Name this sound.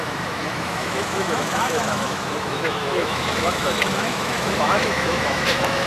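voices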